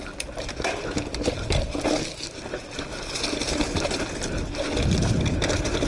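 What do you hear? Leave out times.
Mountain bike rolling fast down a dirt trail: the tyres crunch over dirt and leaves and the bike rattles with sharp clicks over bumps, louder and rougher over rougher ground.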